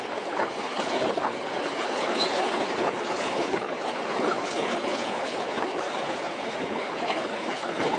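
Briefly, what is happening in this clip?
The coaches of the KA Ranggajati passenger train roll past at close range: a steady rolling noise of steel wheels on the rails, with occasional faint wheel clicks over the track.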